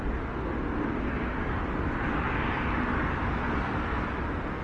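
Steady outdoor noise with low rumble as a vehicle passes, its sound swelling about two seconds in and then fading.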